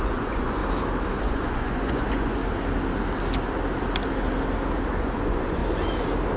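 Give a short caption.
Steady outdoor background noise: an even low hum with a few faint, brief high clicks.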